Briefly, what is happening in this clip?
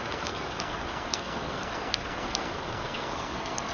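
Steady rain falling.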